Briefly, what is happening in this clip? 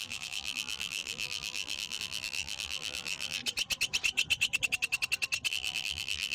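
Walang kecek, a katydid, singing: a loud, steady, very rapid train of high, sharp ticking chirps that does not pause.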